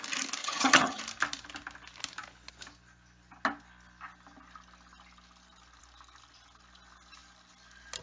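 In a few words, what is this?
pouring water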